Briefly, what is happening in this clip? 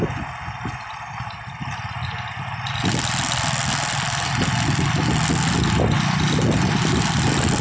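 Motorcycle engine running on the move, mixed with wind rush on the microphone.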